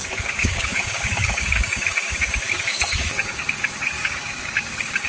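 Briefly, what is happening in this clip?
Insects calling.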